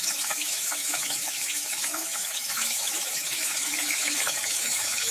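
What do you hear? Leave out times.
Whole koi fish (climbing perch) frying in hot mustard oil in a wok.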